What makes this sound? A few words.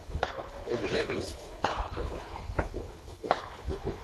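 fireworks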